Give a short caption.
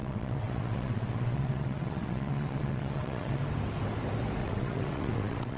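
Busy city-intersection traffic noise: a steady mix of engines and tyres from passing and waiting cars and vans.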